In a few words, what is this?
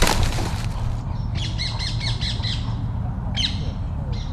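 bird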